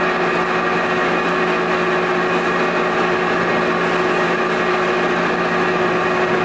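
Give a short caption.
Electric potter's wheel running at a steady speed, an unchanging motor hum with a steady tone in it, while clay is thrown on the wheel head.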